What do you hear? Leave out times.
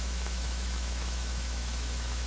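Steady hiss and low mains hum of an old film soundtrack between lines of narration.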